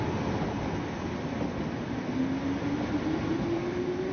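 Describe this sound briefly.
Toyama Chihō Railway 14760-series electric train departing the platform.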